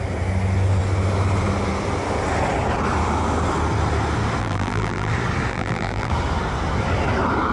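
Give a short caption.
City transit bus engines and road traffic.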